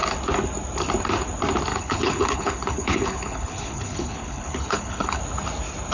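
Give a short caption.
Small plastic toy kitchen pieces clicking and tapping as they are handled: a toy frying pan, pot, spatula and plastic food knocked and set down against the plastic cart.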